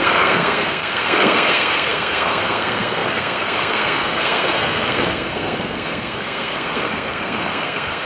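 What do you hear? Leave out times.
A cargo ship side-launched off its slipway into the water.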